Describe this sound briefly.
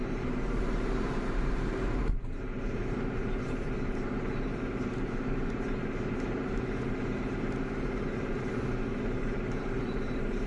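Claas Axos 340 CX tractor's diesel engine running steadily while driving, heard from inside the cab.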